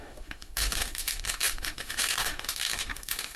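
Foil minifigure blind bag crinkling and crackling as it is handled and torn open, starting about half a second in and running as a dense string of sharp crackles.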